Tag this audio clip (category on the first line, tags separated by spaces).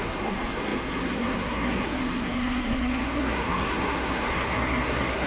Soundscapes > Urban
Gabrbage-Truck Heavy-Equipment Trash